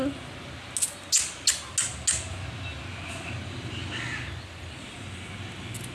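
Five sharp clicks in quick succession, about three a second, starting about a second in, over a low steady background hum.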